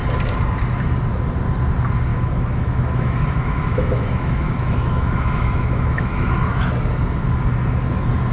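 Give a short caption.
Steady low rumble.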